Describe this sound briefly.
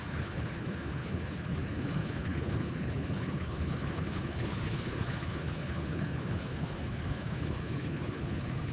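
Steady road and engine noise heard from inside a vehicle's cabin while it drives at highway speed, an unbroken rumble with no sudden events.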